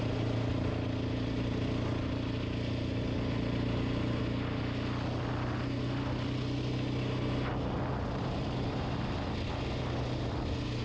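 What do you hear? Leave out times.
Yamaha Raptor 700 ATV's single-cylinder engine running under way.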